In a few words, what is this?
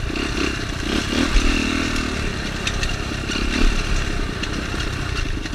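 motorcycle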